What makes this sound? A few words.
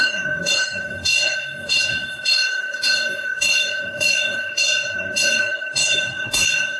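bell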